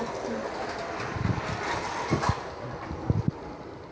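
Muffled rustling and handling noise, with a few soft low thumps near the end, the loudest about three and a half seconds in.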